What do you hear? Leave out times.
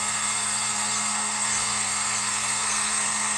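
Handheld craft heat gun switched on with a click, its fan motor spinning up to a steady whir and rush of hot air as it dries stencil ink on a ceramic bowl.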